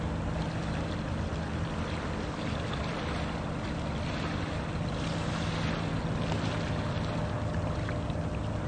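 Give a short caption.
Boat motor running at a steady hum as the boat moves along, with wind and water noise on the microphone.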